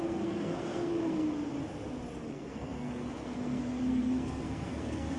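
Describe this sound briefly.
Kick scooter's wheels rolling on a concrete pavement: a low rumbling hum that drifts up and down in pitch and grows gradually louder.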